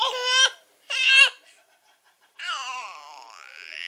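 Baby vocalizing: two short, high-pitched squealing calls about a second apart, then a longer call starting about two and a half seconds in that falls in pitch and trails on.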